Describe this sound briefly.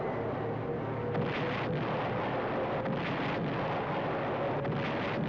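Artillery barrage.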